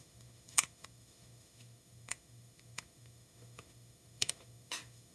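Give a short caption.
Sharp, irregular small metallic clicks and taps from a brass adjustable case-back wrench being fitted and adjusted against a wristwatch's case back, about a dozen in all.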